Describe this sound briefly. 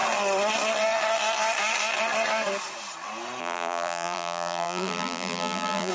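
Historic rally car engines revving hard up and down through a tarmac hairpin, with tyre squeal. The first car is a Renault 5 Turbo.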